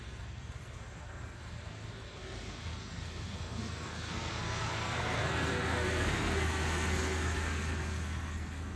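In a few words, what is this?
car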